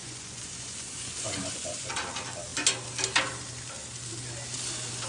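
Meat sizzling on the grates of a gas grill. Metal tongs click against the grate a few times between about two and three and a half seconds in.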